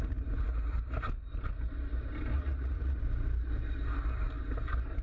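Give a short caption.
2013 Harley-Davidson Road King Classic's V-twin engine running steadily while riding, heard from a handlebar-mounted camera, with a deep, loud low rumble.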